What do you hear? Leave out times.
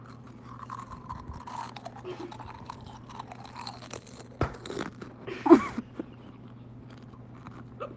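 Potato chip being crunched and chewed right at the microphone.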